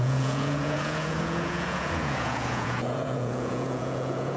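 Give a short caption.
Car engines revving hard and accelerating through the gears, the pitch climbing and dropping back at each shift several times.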